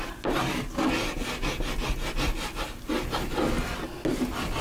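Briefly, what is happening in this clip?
Soft 9B graphite stick scribbling and scratching across heavy paper in quick repeated strokes.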